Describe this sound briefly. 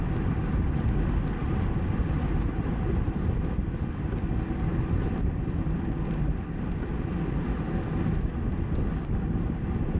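Road bike riding at speed on asphalt: steady wind rushing over the microphone of a handlebar-mounted camera, mixed with tyre noise on the road.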